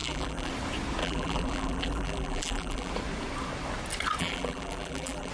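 Close-miked chewing with a few sharp, crisp crunches and clicks as a crispy grilled egg-filled frog is torn apart and eaten. The loudest crunch comes about four seconds in.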